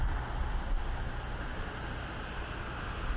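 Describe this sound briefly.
Car driving along a road.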